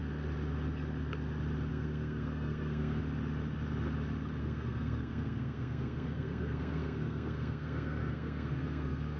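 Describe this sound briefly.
Doosan DX55 mini excavator's diesel engine running steadily under working load, a continuous low engine note.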